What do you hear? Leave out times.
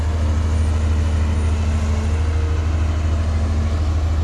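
Heavy construction machine's diesel engine running steadily under load, a deep, even rumble with a faint pitched drone above it that rises and falls a little.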